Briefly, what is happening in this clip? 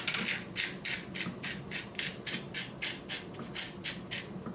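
Dry seasoning being shaken from a spice jar into a glass bowl with a steady hissing rattle, with a few knocks and clicks as jars are handled.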